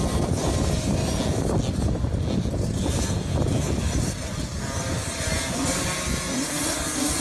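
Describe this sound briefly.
Several small 50cc youth dirt bikes riding together, their engines revving up and down as they accelerate and slow through the corners, the pitch constantly rising and falling.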